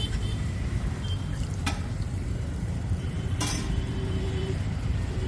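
Vadas sizzling in a large wok of deep-frying oil over a steady low rumble, with two sharp clicks about two and three and a half seconds in.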